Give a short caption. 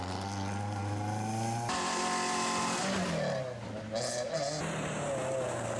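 Citroën C2 rally car's engine revving hard and dropping back again and again, rising in pitch through the gears and falling off for tight tarmac corners. The sound breaks off abruptly a few times where different passes are cut together.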